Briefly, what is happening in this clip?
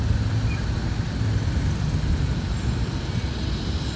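Steady low outdoor rumble with a faint hiss above it. No distinct bird calls stand out.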